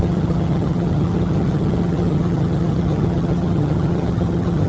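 An engine idling: a steady, even low drone.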